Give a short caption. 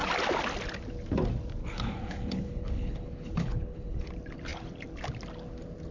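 A hooked bass being fought and landed beside a kayak: water splashing in bursts, with knocks and clicks of tackle against the hull and a faint steady hum underneath.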